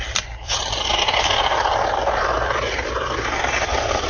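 Aerosol can of foam sealant spraying through its straw nozzle into gaps in a wooden wall: a steady hiss that starts about a second in, after a couple of small clicks.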